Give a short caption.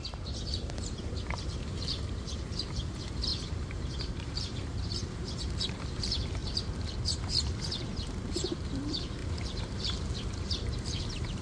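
A flock of Eurasian tree sparrows chirping in many short, high chirps while they bathe, fluttering their wings in shallow water, over a steady low rumble.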